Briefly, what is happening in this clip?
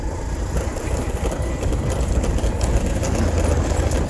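Wind rumbling on the microphone, an uneven low buffeting over a faint outdoor background hiss.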